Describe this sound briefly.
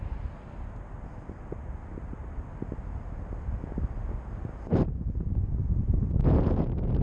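Wind from the paraglider's airspeed rushing and buffeting over a GoPro Session's microphone in flight.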